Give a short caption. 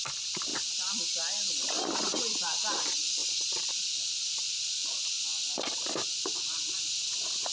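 Hard stone slabs knocking and clinking against each other as they are pried apart and shifted by hand, about a dozen sharp knocks spread irregularly over a steady high hiss.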